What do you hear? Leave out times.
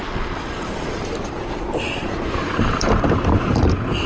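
Wind buffeting the microphone.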